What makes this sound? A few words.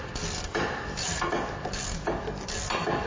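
ratchet wrench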